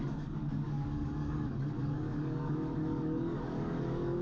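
MINI rally car's engine heard from inside the cabin, pulling hard under acceleration with the revs climbing steadily, over tyre and road noise.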